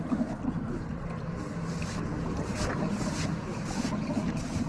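Wind buffeting the microphone over the wash of sea water around a small boat at sea, a steady rough rumble that swells briefly into louder hissing gusts a few times.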